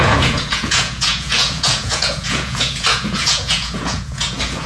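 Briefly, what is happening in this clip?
Labrador retriever puppies nursing from their mother.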